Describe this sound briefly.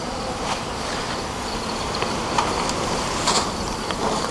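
Honey bees humming steadily around an open hive, with a few faint knocks as a wooden frame is pried loose with a hive tool and lifted out.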